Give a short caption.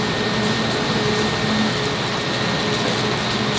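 A thin plastic bag crinkles as it is knotted shut, over a steady low hum.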